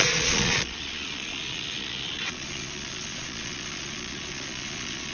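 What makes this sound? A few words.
running water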